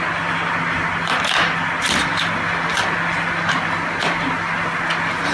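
Briard dog gnawing and nosing a bone on a tile floor: the bone clicks and clacks against the tiles and teeth in an irregular string of sharp knocks, starting about a second in, the loudest near the start and fainter ones after.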